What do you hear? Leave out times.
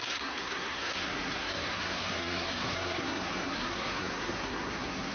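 A Honda Civic saloon driving over a level crossing and past at low speed.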